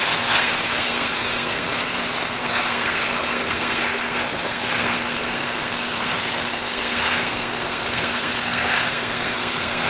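Aerosol spray paint can hissing in one long, steady spray that starts just after the beginning.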